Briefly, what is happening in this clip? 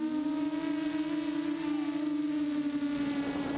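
Walkera Runner 250 quadcopter's four electric motors and propellers whining, heard from its onboard GoPro: a loud, steady hum whose pitch dips and rises as the throttle changes.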